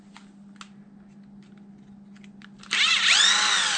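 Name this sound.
cordless drill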